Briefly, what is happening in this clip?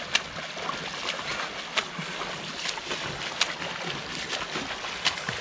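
Paddling and swimming on a lake.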